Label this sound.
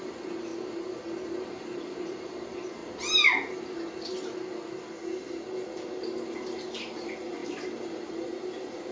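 kitten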